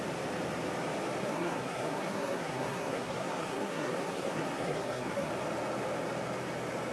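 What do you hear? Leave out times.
Pitts biplane's piston engine and propeller running steadily in flight, a loud unbroken drone heard from inside the cockpit.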